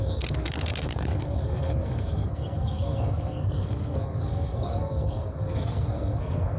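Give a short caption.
Outdoor ambience: a steady low rumble with small birds chirping on and off.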